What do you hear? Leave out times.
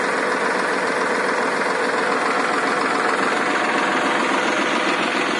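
Tractor engine running steadily, driving a paddy cleaner.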